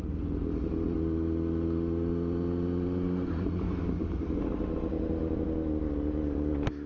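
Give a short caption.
Kawasaki Z900 inline-four engine heard from the rider's seat, revving up and easing off again and again at low town speeds.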